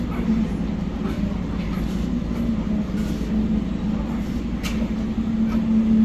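Steady low mechanical hum, like a fan or motor running, with a few faint clicks, the clearest about four and a half seconds in.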